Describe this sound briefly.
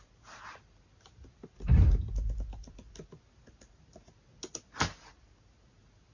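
Typing on the keyboard of a 14-inch M1 Pro MacBook Pro: a quick run of light key clicks as a password is entered.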